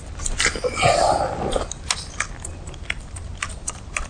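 Fishing rod and reel clicking and ticking while a topwater stick-bait lure is twitched back across the water, a few sharp clicks a second, with a short rustle about a second in.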